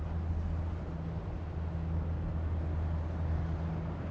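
Four Mercury Racing 450R supercharged V8 outboards running steadily under way, a low, even drone, over the rush of the wake and wind.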